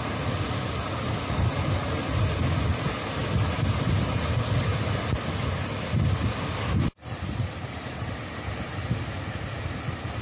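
Water pouring over a small concrete weir into a river, a steady rushing hiss, with a few brief knocks near the middle. About six and a half seconds in it cuts out for an instant and the rush carries on a little quieter.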